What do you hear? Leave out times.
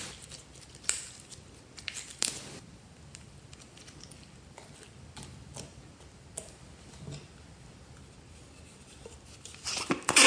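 Slime being squished, stretched and pulled by hand, giving irregular sticky crackles and pops with quiet gaps between.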